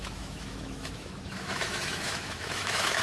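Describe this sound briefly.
Dry banana leaves crackling and rustling, again and again, as they are pulled off a pile and tossed aside.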